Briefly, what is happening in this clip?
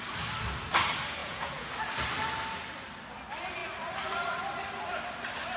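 Ice hockey game in a rink.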